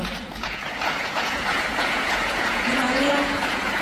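Audience applauding, a steady dense clapping, with a brief voice heard through it about three seconds in.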